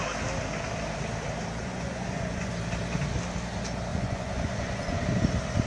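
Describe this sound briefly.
A heavy truck's engine running as it pulls a houseboat on a trailer out onto the road.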